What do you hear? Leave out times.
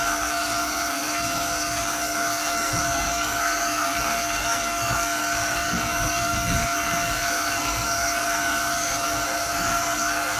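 Dual high-speed cooling fans of a laser diode module, each turning around 10,000 RPM, running with a steady whine over the rush of their airflow.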